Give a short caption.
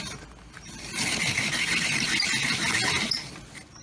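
Hand-cranked, table-clamped coconut scraper grating the white flesh out of a half coconut into a metal bowl.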